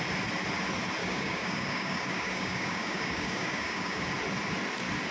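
Steady drone of industrial plant machinery with a constant low hum, unchanging throughout; a small tick sounds near the end.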